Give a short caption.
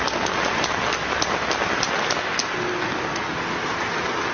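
Steady rain falling and pattering on surfaces.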